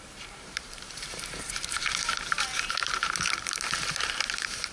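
Plastic cat-treat bag crinkling and crackling as a gloved hand squeezes and shakes it, the rattle meant to lure a cat. The crackling starts about a second in and grows denser and louder.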